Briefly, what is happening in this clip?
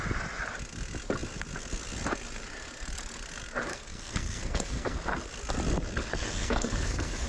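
Mountain bike riding down a rough, rocky trail.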